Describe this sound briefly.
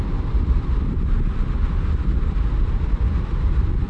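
Car driving on a mountain road.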